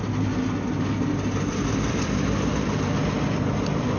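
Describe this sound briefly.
Diesel engine of a streamlined cab-unit locomotive (Stone Mountain No. 6147) running with a steady low drone as the locomotive rolls slowly past close by. It grows a little louder as it draws nearer.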